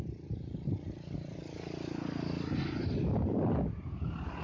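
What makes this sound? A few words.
engine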